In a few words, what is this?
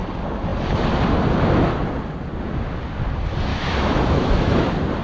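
ocean surf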